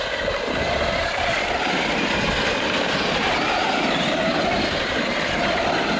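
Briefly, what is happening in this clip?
Traxxas UDR radio-controlled desert truck driven on 6S LiPo power: its brushless motor whine rises and falls with the throttle over a steady rush of noise.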